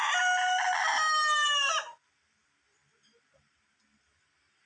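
A rooster crowing: one long call that falls in pitch as it ends, about two seconds in.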